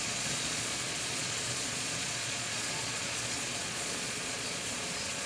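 Steady hiss of cauliflower pieces frying in a steel pan on a gas burner, with a low hum underneath.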